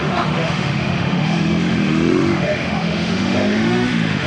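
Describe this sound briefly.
Honda CBR600RR inline-four engine revving up and falling back again and again through tight turns.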